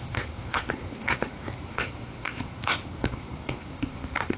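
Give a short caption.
Bubbles of a silicone pop-it fidget toy pressed one after another.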